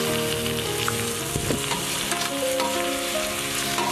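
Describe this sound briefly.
Chili, garlic and lemongrass sizzling in hot soybean oil in a wok, with a metal spatula clicking and scraping against the wok as it is stirred.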